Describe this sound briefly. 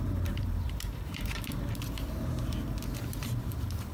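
LEGO Technic plastic parts handled and snapped together: scattered sharp clicks as pins are pushed into beams, over a low rumble of handling.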